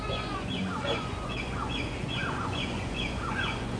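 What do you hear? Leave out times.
Birds calling in the morning.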